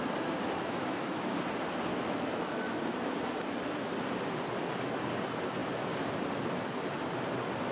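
Loud, steady rush of turbulent whitewater churning through a wild-river water slide channel, heard from right at the water's surface.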